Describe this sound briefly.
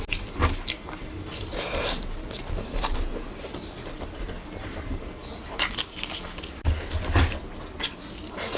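Close-miked eating sounds: fingers squishing and mixing basmati rice with curry on a plate, with chewing and small clicks and smacks.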